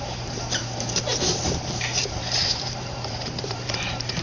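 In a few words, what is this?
baby hands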